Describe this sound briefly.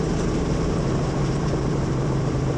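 Helicopter engine and rotor running steadily, a loud continuous drone with a strong low hum.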